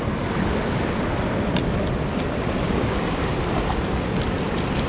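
Steady noise of wind and sea surf on a rocky shore, with wind rumbling on the microphone. A few faint clicks sound about one and a half seconds in and near the end.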